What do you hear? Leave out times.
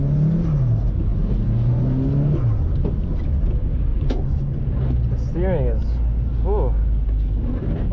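Nissan Silvia S15's engine heard from inside the cabin during a drift run, revving up and down in long swells over a steady low drone.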